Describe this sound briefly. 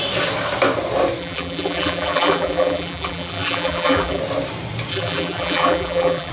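Soaked rice being fried in spice masala and stirred with a plastic slotted spatula in a pot: irregular scrapes and knocks of the spatula against the pot over a light sizzle.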